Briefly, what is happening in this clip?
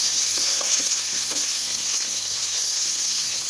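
Onion petals and chopped garlic sizzling steadily in hot oil in a frying pan as they are sautéed, with a spatula stirring and scraping through them now and then.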